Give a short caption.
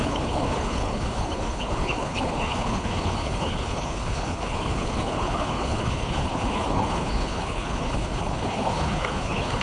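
Steady outdoor background noise with a low rumble, and scattered short high bird chirps.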